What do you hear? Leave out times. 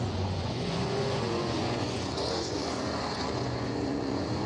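Several factory stock dirt-track race cars running laps together at speed, their engines rising and falling in pitch.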